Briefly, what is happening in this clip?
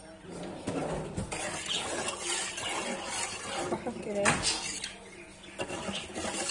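A metal spoon stirring water in an enamel pot, clinking and scraping against the sides.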